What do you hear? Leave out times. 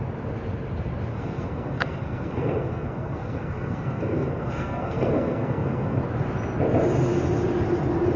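Freight cars, covered hoppers and tank cars, rolling slowly past at close range: a steady rumble of steel wheels on the rails with a few sharp clanks.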